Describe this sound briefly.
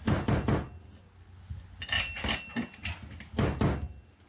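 Fork seal driver knocked repeatedly down a Suzuki SV1000 fork stanchion, driving the new oil seal into the fork leg.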